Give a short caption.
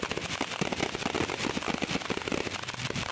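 A dense fireworks barrage: continuous bangs and crackling from many shells bursting together.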